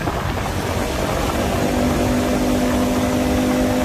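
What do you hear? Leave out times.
Motorcycle engine running while riding, its note climbing slowly as the bike pulls.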